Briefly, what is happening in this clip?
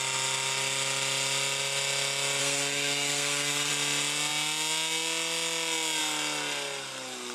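Portable fire pump engine running flat out, pumping water through the attack hoses.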